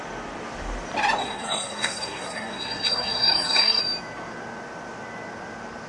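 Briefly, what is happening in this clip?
A standing Ichibata Electric Railway 5000-series electric train.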